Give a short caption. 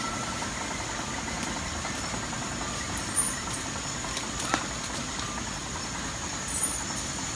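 Steady low rumbling and rustling noise of riding on a walking elephant.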